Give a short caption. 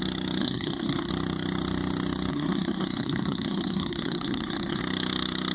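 Small garden tractor engine running steadily under heavy load as it drags a weight-transfer pulling sled, the pitch holding fairly even throughout.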